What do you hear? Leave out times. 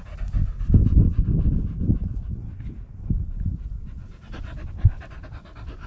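A working cocker spaniel panting hard close to the microphone, quick regular breaths, with low rumbles in between.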